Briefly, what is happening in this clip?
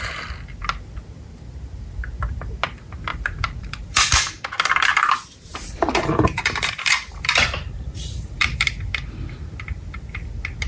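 Hands handling diecast model cars and their boxes: irregular clicks, taps and rustles of packaging.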